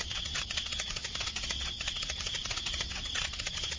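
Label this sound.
clicking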